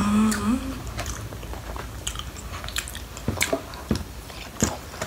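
A short hummed "mmm" in the first second, then scattered soft clicks and mouth sounds as mac and cheese topped with crushed hot Cheetos is forked from a foil tray, bitten and chewed.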